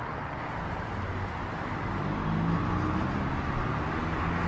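Street traffic noise: a steady wash of road noise, with a vehicle engine's low hum coming up about two seconds in.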